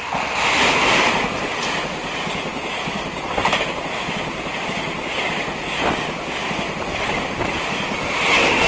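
Taiwan Railways push-pull Tzu-Chiang express (E1000 set) passing through the station at speed close by: a steady loud rush of wheels on rail and air, with a couple of sharp clacks as wheels cross rail joints.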